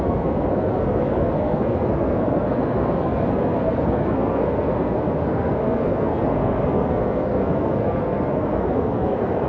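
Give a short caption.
Muddy flash-flood torrent rushing past: a steady, low rushing noise of fast floodwater that does not let up.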